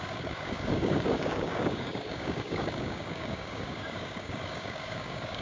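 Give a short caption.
Allis-Chalmers C tractor's four-cylinder engine running steadily under load while pulling a disc harrow.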